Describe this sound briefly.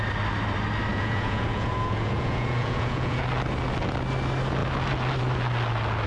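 Open-wheel single-seat race car's engine at speed on a track, its note rising and falling again and again as the car accelerates, shifts and slows through the corners. Wind buffets the onboard microphone.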